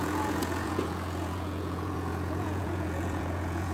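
Swaraj 855 tractor's three-cylinder diesel engine running steadily at about 1800 rpm under load, pulling an 18-disc harrow through the soil in first gear.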